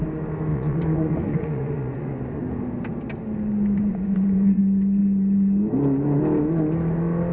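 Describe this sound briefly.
Ferrari 458 Speciale's V8 engine heard from inside the cabin, revving up and dropping back again and again as the car accelerates and changes gear.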